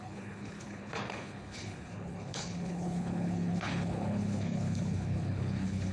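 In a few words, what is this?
PVC lampshade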